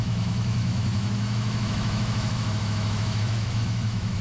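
Car engine running steadily with its electrical loads off during an alternator output check, a loud, even low hum.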